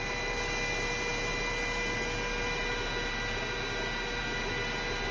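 Glowforge laser cutter running as it marks pre-anodized aluminum, burning off the anodizing. It gives a constant hum with a steady high whine and no change in level.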